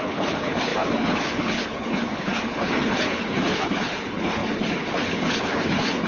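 A freight train of Mendip Rail open box wagons rolling steadily past, with a continuous rumble and repeated clacks as the wagon wheels cross the rail joints.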